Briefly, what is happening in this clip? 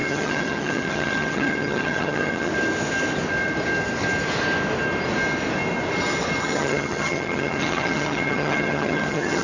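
Covered grain hopper cars of a freight train rolling past close by: a steady rumble of steel wheels on rail, with scattered clicks as wheels cross rail joints and a steady high-pitched whine over it.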